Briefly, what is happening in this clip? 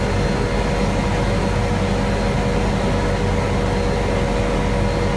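Helicopter in steady cruise, heard from inside the cabin: a loud, unchanging drone of rotor and engine with a steady high whine over it.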